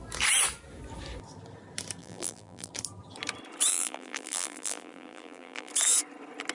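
Several short, sharp bursts, each a fraction of a second, from a cordless drill-driver worked on the screws of an old cordless drill's plastic housing to take it apart.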